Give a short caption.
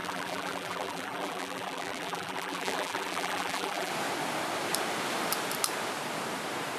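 Steady rushing of sea water washing on a rocky shore.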